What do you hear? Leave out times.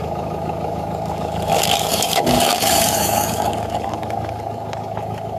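A car creeping on a gravel road with its engine running steadily.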